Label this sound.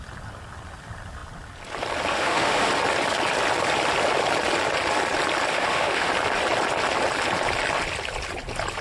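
geese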